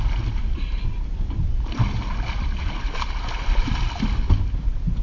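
A large tarpon thrashing at the surface right beside a boat's hull, splashing water, briefly near the start and then heavily from about one and a half seconds in until near the end, over a steady low rumble.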